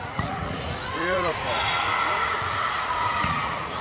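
Volleyball rally: the ball is struck about half a second in and again near the end, amid players' calls and spectators' voices echoing around the gym.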